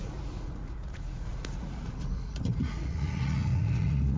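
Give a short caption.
Car engine and road noise heard from inside the cabin.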